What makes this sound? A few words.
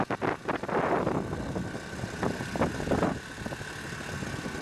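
motorized bicycle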